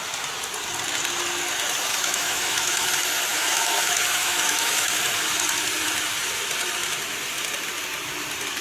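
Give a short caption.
N-gauge model electric train running on the layout's track: a rattling rush of wheels on rails with a faint motor whine.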